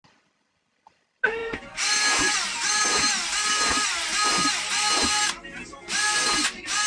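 Cordless drill with a 30 mm hole saw cutting holes through upholstery foam, run in reverse so the teeth don't chew up the foam. The motor whine starts about a second in, its pitch dipping and recovering about every half second, stops briefly, then starts again for a second hole.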